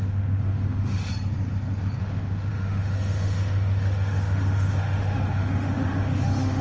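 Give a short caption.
Pakistan Railways RGE-20 diesel-electric locomotive pulling into a station with a passenger train.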